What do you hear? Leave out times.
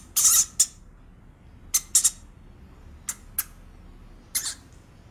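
A pet rat squeaking.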